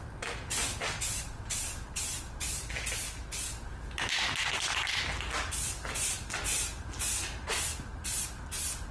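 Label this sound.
spray can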